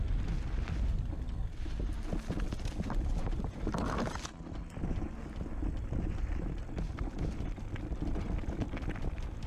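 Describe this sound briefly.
Wind buffeting the microphone of a camera riding on an electric mountain bike, over the rumble of knobbly tyres rolling on a dirt and gravel trail. Scattered clicks and knocks come from the bike rattling over bumps.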